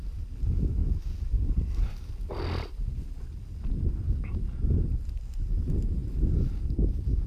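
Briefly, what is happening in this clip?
Footsteps tramping through frozen grass and field stubble, with wind rumbling on the microphone in uneven gusts.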